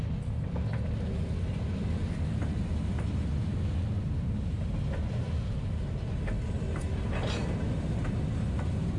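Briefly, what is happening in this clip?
Freight train of covered hopper cars rolling past close by.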